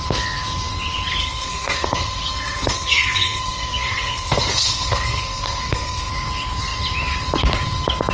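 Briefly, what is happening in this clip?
Outdoor ambience among bushes: faint bird chirps over a faint steady high tone, broken by scattered sharp clicks and knocks.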